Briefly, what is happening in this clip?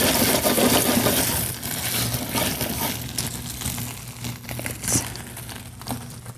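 Arctic char fillets sizzling and spitting as they go skin side down into hot olive oil in a frying pan.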